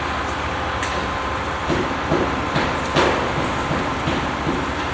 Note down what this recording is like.
sound of work at a big street construction for the new vancouver airport subway, soundmap nrw: social ambiences, art places and topographic field recordings